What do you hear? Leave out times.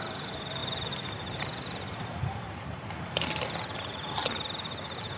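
Insects trilling: a fast, pulsing high buzz that runs in long stretches with short breaks.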